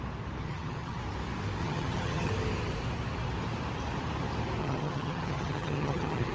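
Steady road traffic: cars and motorcycles driving past on a multi-lane road, a constant rumble of engines and tyres.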